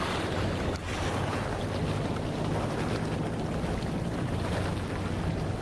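Wind buffeting the phone's microphone, a steady rushing noise with a low hum underneath.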